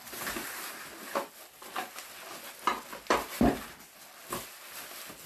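Plastic bubble wrap rustling and crinkling as it is unrolled by hand, with scattered small crackles and one sharp knock about three and a half seconds in.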